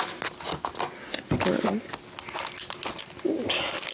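Packaging of a wire puzzle set being opened by hand: crinkling and tearing with a scatter of sharp clicks and rustles.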